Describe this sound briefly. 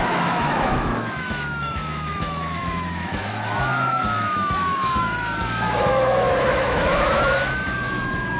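Several police car sirens wailing at once, their rising and falling pitches overlapping, over the running engines of the pursuing vehicles.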